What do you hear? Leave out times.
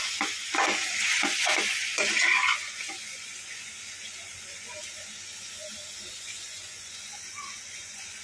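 A metal spatula scraping and clattering in a metal pan as sliced radish frying in oil and spices is stirred, over a constant sizzle.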